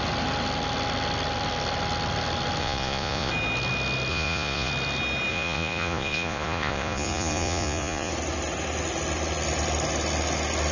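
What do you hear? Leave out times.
Tractor diesel engines, one of them a Belarus MTZ-50, running steadily under heavy load while hauling a loaded sugarcane trolley up a climb.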